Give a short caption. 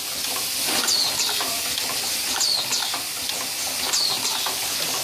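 Automatic silver contact riveting machine running: a steady rattle of small metal parts and mechanism.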